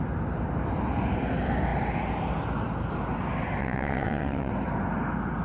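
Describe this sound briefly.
Narrowboat's engine running steadily at low revs, a continuous drone with a hiss over it that swells and fades.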